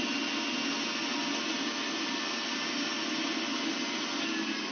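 Breville juicer's electric motor running steadily on its high setting, a constant whirring with a faint whine.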